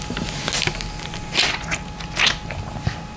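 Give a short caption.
Crinkling and sharp crackles of thin plastic film being handled and peeled from a smartphone, with small clicks of fingers on the phone.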